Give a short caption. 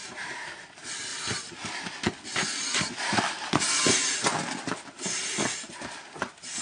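A firefighter in turnout gear with a breathing-apparatus cylinder on his back walks past: footsteps and clicking gear.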